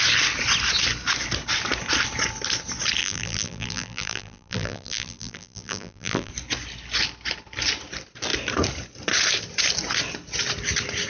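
Rustling and scraping noise from a handheld phone's microphone as it is moved about, with scattered knocks and thumps, the loudest about nine seconds in.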